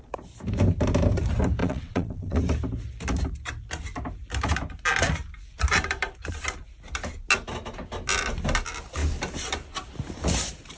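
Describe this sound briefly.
Someone moving about a small room: footsteps on a wooden floor with irregular knocks, thuds and clicks, including a door being opened.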